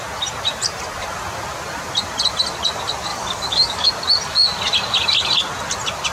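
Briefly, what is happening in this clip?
Red crossbill singing: phrases of quick, high chirps and short trills, repeated with brief pauses.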